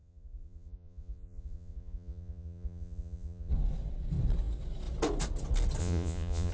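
Low vehicle rumble that turns suddenly much louder about four seconds in as a heavy truck comes past close by, with a run of sharp clattering knocks about a second later.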